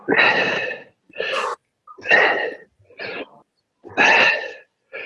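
A person breathing hard and rhythmically from exercise: heavy, noisy breaths about once a second, picked up close on a video-call microphone that cuts out between them.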